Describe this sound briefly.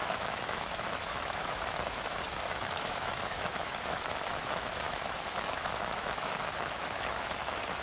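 Steady rain: an even hiss of falling drops that keeps up without a break.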